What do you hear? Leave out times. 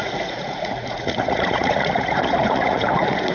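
Scuba regulator breathing heard underwater.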